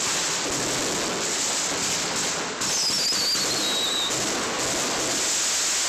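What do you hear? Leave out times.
Loud, unbroken barrage of New Year's fireworks bursting and crackling.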